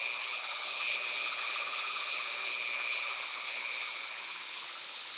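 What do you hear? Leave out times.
Corded drill spinning a MaxShine hard-bristle carpet brush, scrubbing a wet, degreaser-soaked grooved rubber swim platform. The sound is steady: a hiss of bristles on the surface under a motor whine that wavers in pitch.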